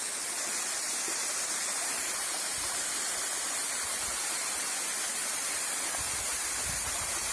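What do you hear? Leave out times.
Waterfall pouring down a rock face onto rocks and into a pool.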